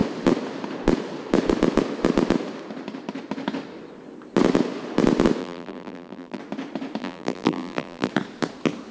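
Aerial fireworks bursting overhead in a rapid string of sharp bangs, with a fresh loud volley about four seconds in and scattered reports after it.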